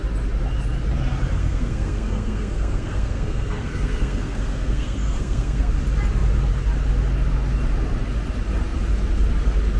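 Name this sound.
street traffic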